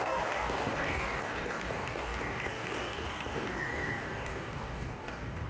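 Audience applauding, the clapping gradually dying down over the few seconds.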